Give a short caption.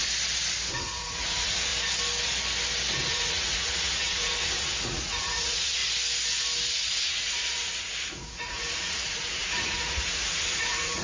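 Steam locomotive blowing steam from its open cylinder drain cocks.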